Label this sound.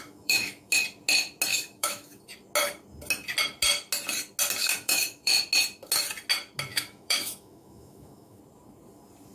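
spoon and bowl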